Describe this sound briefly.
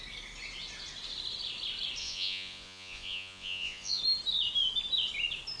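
Birds chirping and singing in several bouts of quick, high notes, with quieter gaps between them, over faint outdoor background noise.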